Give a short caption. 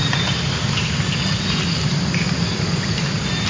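Steady outdoor forest background noise with a faint constant high hum and scattered short, faint chirps and clicks.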